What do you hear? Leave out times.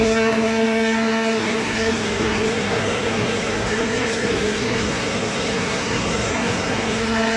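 Hydraulic cardboard baler's power pack, its electric motor and pump, running steadily: a constant hum with a held whine over a hiss.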